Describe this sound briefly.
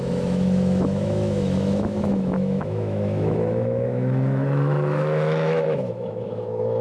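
Ferrari Enzo's V12 running through a full titanium aftermarket exhaust as the car pulls away at low speed, its pitch stepping up and down with the throttle.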